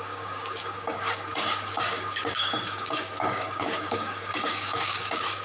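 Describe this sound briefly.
Wooden spatula stirring cashew nuts, chopped ginger and curry leaves in a non-stick kadai, over the light sizzle of frying in oil.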